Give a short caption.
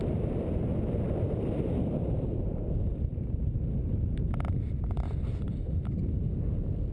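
Airflow buffeting the microphone of a camera flying under a paraglider: a steady low rushing noise.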